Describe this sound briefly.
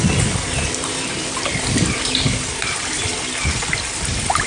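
Koi thrashing and churning at the pond surface as they crowd around a hand in the water: irregular sloshing with small splashes and drips.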